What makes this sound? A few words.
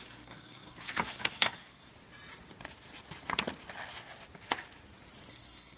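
cricket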